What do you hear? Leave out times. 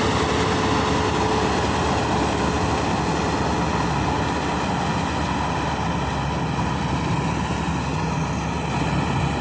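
Marksan Mudmaster rice combine harvester running steadily as it cuts and threshes standing paddy, with a continuous engine and machinery drone.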